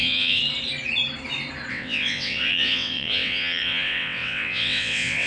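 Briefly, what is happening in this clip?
Canary singing.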